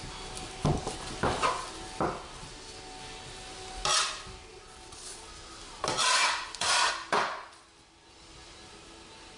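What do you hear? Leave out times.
A flat steel soap cutter blade working through a fresh soap log in a wooden cutting box. There are several sharp knocks of the blade and soap against the wood, and a few longer scrapes as the log is pushed along the box.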